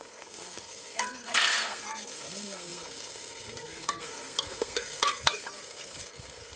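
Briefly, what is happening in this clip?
Metal spoon stirring chicken, tomatoes and coriander in a metal cooking pot, clinking against the pot several times over the sizzle of the frying oil.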